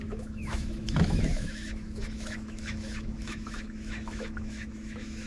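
Minn Kota electric trolling motor running with a steady low hum. Faint light ticks start about two seconds in.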